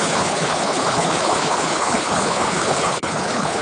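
Steady rushing and splashing of water flowing through concrete hatchery rearing tanks, with a momentary break about three seconds in.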